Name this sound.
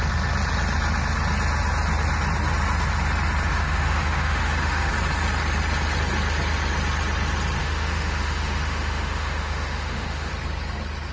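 locomotive engine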